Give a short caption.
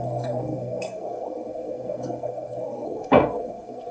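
Eating sounds: chewing and mouth noises, with a few sharp clicks of cutlery or containers, over a steady background hum.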